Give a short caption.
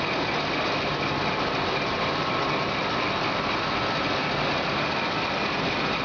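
Perfect 1000 high-production textile carding machine running: a steady, even mechanical whir and rushing hiss with a few faint steady hum tones, unchanging throughout.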